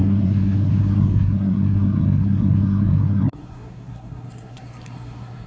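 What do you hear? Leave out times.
Nissan 240SX's swapped 1JZ inline-six engine idling steadily, heard loud and close to the car.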